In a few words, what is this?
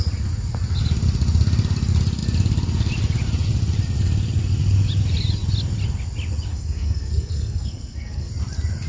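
rumble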